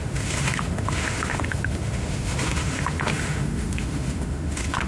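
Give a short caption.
Wet sand-cement chunk being squeezed and crumbled by hand into a tub of water.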